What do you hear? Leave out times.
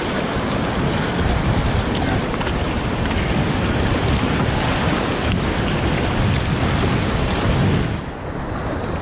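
Rushing whitewater of a river rapid around a kayak, with wind buffeting the microphone.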